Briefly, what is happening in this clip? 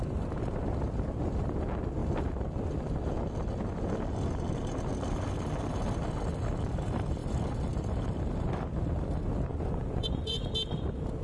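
Wind rushing over the microphone of a moving vehicle, with its engine running underneath, changing pitch now and then.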